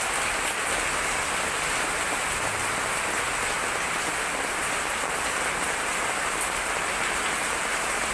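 Heavy typhoon rain pouring steadily onto wet paved ground, a constant even hiss.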